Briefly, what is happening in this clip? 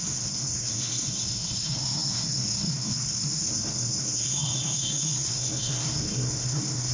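Loud, high-pitched drone of insects in the trees, swelling and fading in slow waves, over a low hum.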